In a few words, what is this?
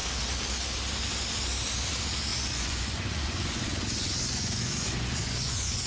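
vehicle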